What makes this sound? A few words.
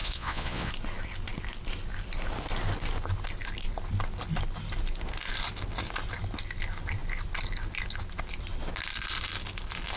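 chewing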